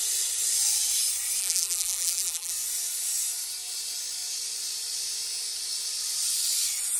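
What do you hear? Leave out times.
80-grit sandpaper hissing against a canary wood handle spinning on a wood lathe, with the lathe running steadily underneath.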